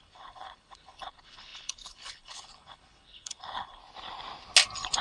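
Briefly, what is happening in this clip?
Scattered light clicks, taps and scrapes of small metal hand tools and a circuit board being handled.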